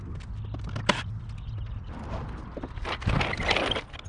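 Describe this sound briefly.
A 2-ton steel engine hoist being pulled on its casters across concrete and set in place.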